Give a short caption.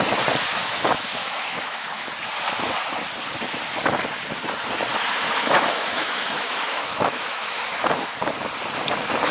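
Sea waves washing and splashing against the rocks.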